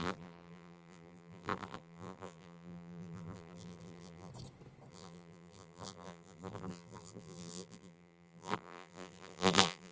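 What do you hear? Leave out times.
Small PVC pipe parts, caps and wires being handled and fitted by hand: scattered light clicks, taps and scrapes.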